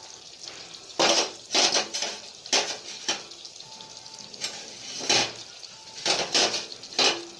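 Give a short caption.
A metal utensil stirring thick brinjal curry in a kadai, with irregular scrapes and clinks against the pan.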